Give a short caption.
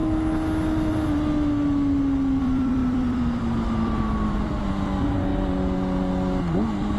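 2010 Kawasaki ZX-6R's 600cc inline-four engine on the move. It accelerates hard.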